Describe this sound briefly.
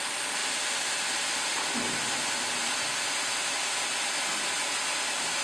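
Steady machine noise from a hydraulic vertical band sawmill and its automatic log carriage running between cuts.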